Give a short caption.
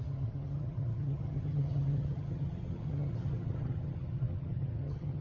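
A low, steady machine hum with a faint rumble.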